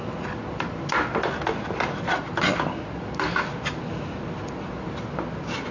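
Kitchen knife slicing through a baked meatloaf and scraping and clicking against the bottom of a metal baking pan. The scrapes and clicks come in a quick run between about a half and three and a half seconds in, then it goes quieter.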